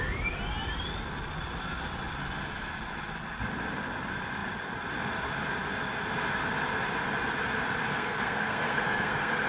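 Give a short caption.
Eurocopter EC135 rescue helicopter's twin turbine engines starting up for an emergency launch.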